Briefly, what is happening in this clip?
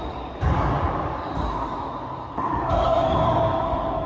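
A racquetball rally.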